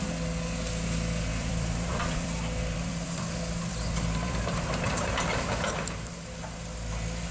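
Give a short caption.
Sumitomo crawler excavator's diesel engine running steadily as the machine travels on its steel tracks, with scattered sharp knocks and clanks.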